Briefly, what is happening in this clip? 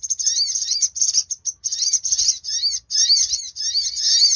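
Sunbird call recording used as a bird-trapping lure.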